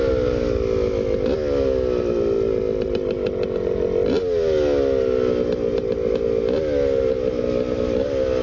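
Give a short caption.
Kawasaki 250 dirt bike engine idling and being blipped on the throttle.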